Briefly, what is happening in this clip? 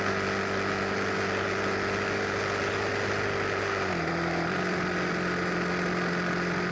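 Enduro dirt bike engine running as the bike rides along, its note stepping down and back up several times with changes of throttle and gear.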